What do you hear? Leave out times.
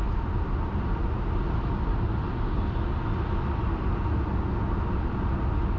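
Car driving at highway speed: a steady, low-heavy rumble of road and engine noise with no breaks, and a faint steady high tone running through it.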